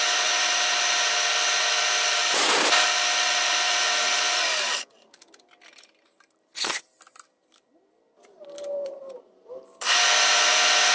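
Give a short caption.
Vertical milling machine running steadily while an end mill cuts a small metal star.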